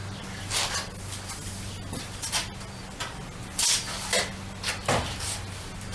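A few scattered knocks and clatters of tools and plywood being handled and set down, the loudest about four seconds in, over a steady low hum.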